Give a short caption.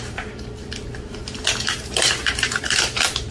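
Scissors snipping through plastic wrapping, with the plastic crinkling.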